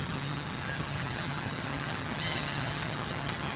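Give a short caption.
Steady low outdoor background rumble, with no distinct sounds standing out.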